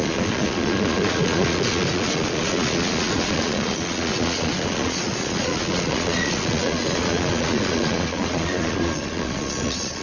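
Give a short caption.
A CSX freight train of gondola cars rolling past close by: a steady rumble and rattle of steel wheels on the rails, with a faint, steady high wheel squeal over it.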